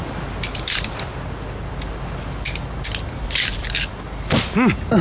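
A captive's restraints being unfastened: a series of sharp mechanical clicks and rattles, then two short squeals that rise and fall in pitch near the end.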